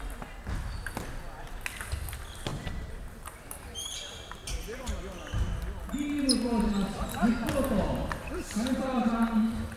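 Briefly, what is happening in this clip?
Table tennis ball clicking off the paddles and the table in a rally, the hits ringing slightly in a large hall.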